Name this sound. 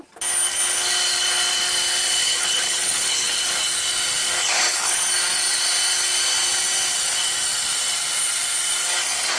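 power tool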